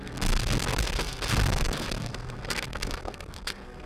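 A car ramming the car ahead, picked up on a dashcam: a loud, rough crunching crash lasting a couple of seconds, over the low rumble of the moving car, with the audio overloaded.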